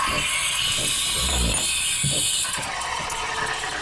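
Breville Barista Touch steam wand hissing into a stainless milk pitcher as the machine automatically steams and froths the milk, with a mechanical rattle from the machine. The hiss is loudest for the first two and a half seconds, then settles to a lower steady hiss; there is a light click near the middle.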